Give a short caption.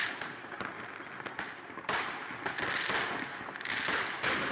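New Year's fireworks and firecrackers going off nonstop, many at once, at a distance.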